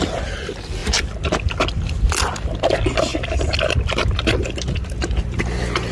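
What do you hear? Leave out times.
Black bear biting into and chewing a whole watermelon: wet, irregular crunching of the rind and flesh, with a few louder cracks as pieces of rind break off.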